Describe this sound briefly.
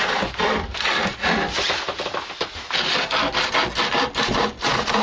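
A bow saw cutting through a weathered wooden plank, rasping in quick back-and-forth strokes.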